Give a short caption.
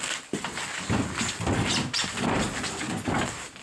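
Footsteps and scattered knocks and thuds of someone moving about and handling things on a plywood floor.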